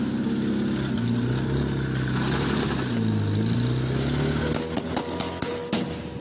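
A vehicle engine running, its pitch rising and falling. Near the end comes a quick run of about six sharp bangs: film special-effects pyrotechnic charges fired by a handheld radio remote trigger.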